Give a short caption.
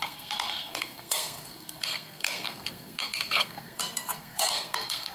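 A spoon stirring raw chicken pieces through an egg and chilli marinade in a glass bowl: repeated irregular clinks of the spoon against the bowl over the wet squish of the coated meat.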